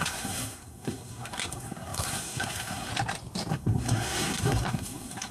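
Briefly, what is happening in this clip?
Handling noise from a phone resting on a car dashboard: scattered clicks and knocks with rustling as it shifts, over a low steady hum.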